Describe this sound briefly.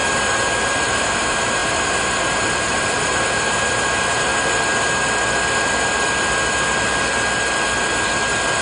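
Electric blower running steadily, forcing air into a forge fire: a constant rush of air with a thin steady whine.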